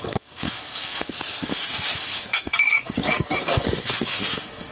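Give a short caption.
Metal cooking pots and pans being handled and set down on a slatted bamboo floor: a run of irregular clanks and knocks.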